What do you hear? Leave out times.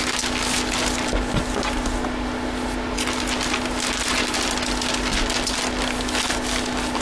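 Rustling and crinkling as a folded sports jersey is handled and unfolded on a table, with a few knocks.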